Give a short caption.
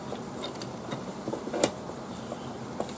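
Adjustable wrenches working the locking nuts on a golf cart's brake cable rod: scattered small metal clicks and scrapes as the nuts are tightened.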